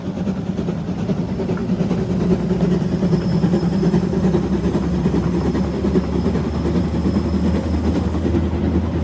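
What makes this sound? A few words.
steam train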